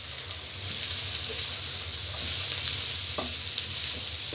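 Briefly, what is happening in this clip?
Boiled chickpeas and shredded cabbage frying in oil in a non-stick wok.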